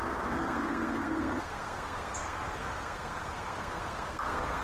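A bird calling outdoors in low, steady notes that turn into a pulsing stretch, cut off suddenly a little over a second in. After that only a quieter outdoor background remains.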